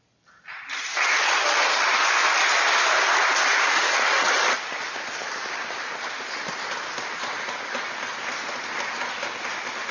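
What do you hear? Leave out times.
Congregation applauding.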